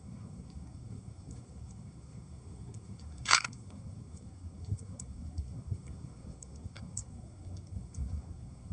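Cats licking a lickable paste treat squeezed from a tube, with small wet licking and smacking clicks. One sharp, louder click about three and a half seconds in.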